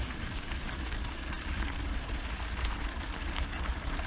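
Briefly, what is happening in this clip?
Mountain bike rolling fast down a loose gravel track: a steady rush of tyre noise over stones under a heavy wind rumble on the microphone, with scattered sharp clicks and rattles from gravel and the bike.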